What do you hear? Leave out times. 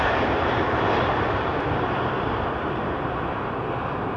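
Boeing 747-400's four Pratt & Whitney turbofans at takeoff power as the jet rolls past and lifts off: a rumble with a high whine that slowly falls in pitch as it passes.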